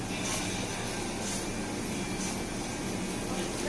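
Supermarket background: a steady low machine hum of the store's building plant, with faint soft rustles.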